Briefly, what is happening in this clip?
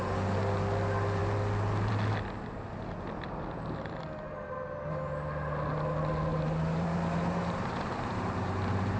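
Race truck's diesel engine heard from inside the cab under hard acceleration. The pitch climbs through each gear and drops at every shift.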